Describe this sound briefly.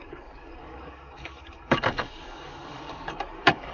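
Steady low road and engine noise heard from inside a moving car, with a few short sharp clicks or knocks.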